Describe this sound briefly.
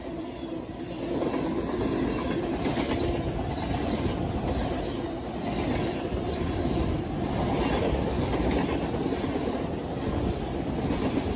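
Freight train cars passing close by at speed: a continuous rumble of wheels on rail with a rhythmic clickety-clack as the wheels cross rail joints.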